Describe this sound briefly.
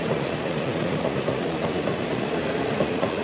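Express train's passenger coaches rushing past at speed: a steady roar of steel wheels on rail with clickety-clack over the rail joints.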